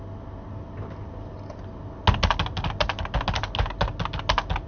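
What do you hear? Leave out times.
Typing on a computer keyboard close to the microphone.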